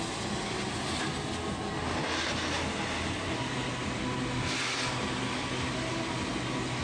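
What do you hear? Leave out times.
Truckmount carpet-cleaning extraction wand (Saiger's Zipper wand) on hot-water extraction passes over commercial carpet, a steady vacuum hiss and hum.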